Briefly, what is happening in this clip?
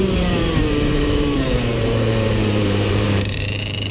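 IAME X30 Super 175 cc two-stroke shifter-kart engine at high revs.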